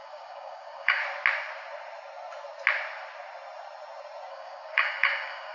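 Geiger counter on a Series 900 Mini-Monitor clicking at random. There are six sharp clicks at irregular intervals: two close together about a second in, one near three seconds, and three in quick succession near the end. Each click is one detected particle of ionising radiation, a low count from the weak natural radioactivity of a large pile of bananas.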